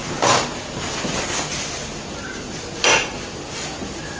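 Two sharp kitchen knocks, about two and a half seconds apart, over quiet room background.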